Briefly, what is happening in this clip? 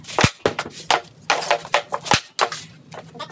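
Hockey stick blade clacking a puck on a hard shooting pad.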